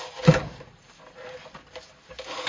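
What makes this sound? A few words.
testing rig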